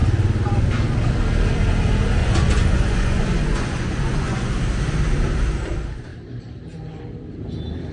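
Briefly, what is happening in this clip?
Busy street traffic with motorbike engines running past, heard as a loud, steady low rumble with a few sharp clicks.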